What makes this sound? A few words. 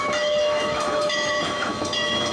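steam whistle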